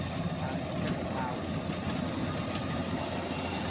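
Tracked rice combine harvester running steadily as it cuts standing rice, its engine and cutting and threshing machinery making a loud, continuous low sound.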